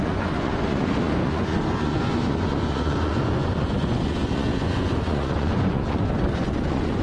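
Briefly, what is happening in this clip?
Kawasaki Ninja 400's parallel-twin engine running hard at racing speed, its pitch rising and falling as the revs change through the corners, under heavy wind rush on the bike-mounted microphone.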